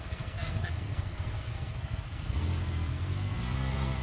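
KTM Adventure motorcycle's single-cylinder engine running at low speed over grass; about two and a half seconds in it is revved up, the pitch rising a little and easing off near the end.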